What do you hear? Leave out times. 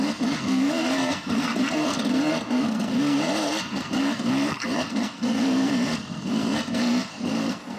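KTM 300 XC-W two-stroke dirt bike engine revving up and down as it climbs a rocky hill.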